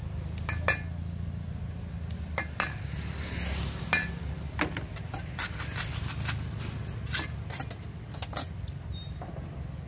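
Spoon clinking and scraping in a stainless steel mixing bowl, with the clatter of cockle shells, in quick irregular knocks as a Thai salad is mixed by hand. A steady low hum runs underneath.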